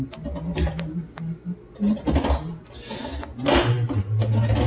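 Manual hand-crank can opener being turned around the rim of a metal can as it cuts the lid: irregular clicks at first, then rough grating scrapes, with a louder scrape and a low buzzing grind about three and a half seconds in.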